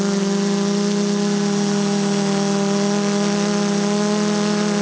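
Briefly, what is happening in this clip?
DJI Flame Wheel F330 quadcopter's brushless motors and propellers humming steadily in flight, heard close up from the camera on its own frame, the pitch wavering only slightly.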